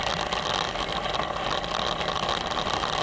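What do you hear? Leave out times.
Bicycle tyres rolling over a crushed-gravel trail: a steady, gritty crunching and crackling noise.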